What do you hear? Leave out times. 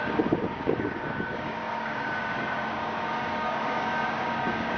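Rubber-tyred land train's tractor unit driving along a wooden pier deck.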